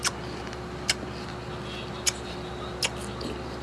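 Mouth sounds of chewing a raw iba (bilimbi) fruit with the mouth closed: four short, sharp wet clicks spaced about a second apart, over a faint steady hum.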